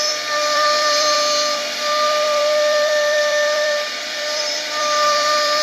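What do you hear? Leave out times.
CNC router spindle running with a steady high-pitched whine while its bit carves into a wood panel.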